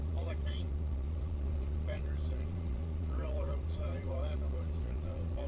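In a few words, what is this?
pickup truck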